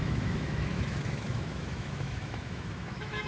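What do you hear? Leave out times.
Street traffic.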